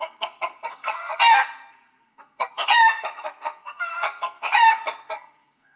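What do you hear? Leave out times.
Hen clucking and cackling.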